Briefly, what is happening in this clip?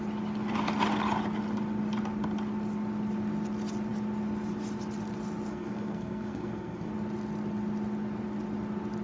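A steady electrical hum from equipment in a small room.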